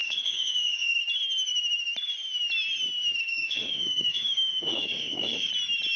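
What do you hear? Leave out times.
A firework barrage firing a long salvo of whistles: many shrill whistles sound together, the pitch dipping over and over, with low launch thumps underneath.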